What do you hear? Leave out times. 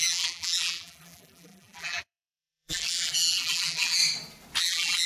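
A flock of sun conures calling, with many shrill calls repeating and overlapping.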